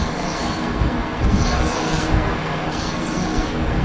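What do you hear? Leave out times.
Steel blade of a Marttiini fillet knife being drawn by hand across a sharpening stone.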